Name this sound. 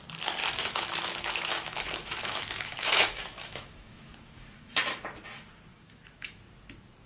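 plastic packaging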